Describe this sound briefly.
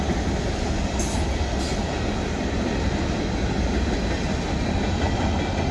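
Freight cars of a Union Pacific mixed freight train, mostly covered hoppers and tank cars, rolling steadily past at close range: the continuous noise of steel wheels on the rails, strongest in the low end.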